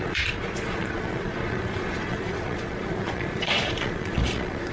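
A few light clicks and taps of salad and its container being handled while being weighed, with a sharp click about a third of a second in and a dull thump near the end, over a steady low hum.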